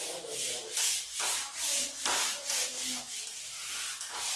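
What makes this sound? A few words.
chalkboard eraser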